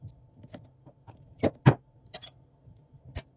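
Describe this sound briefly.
Scattered sharp clicks and knocks of kitchen handling: fish pieces, a spoon and spice containers against a plastic strainer bowl. About a dozen irregular knocks over a faint steady hum.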